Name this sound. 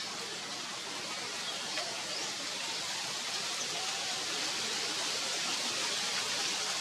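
ambience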